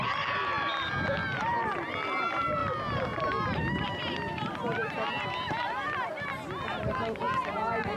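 Several voices shouting and calling across an open soccer field, many overlapping at once, with no clear words.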